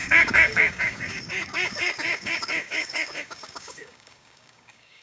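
Duck quacking in a rapid, even run of about four quacks a second that grows fainter and dies away after about three and a half seconds.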